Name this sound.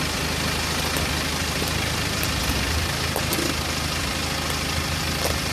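vehicle engine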